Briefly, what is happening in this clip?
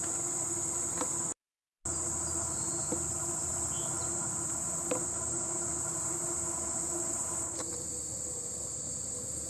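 Continuous high-pitched chorus of insects trilling steadily in summer vegetation.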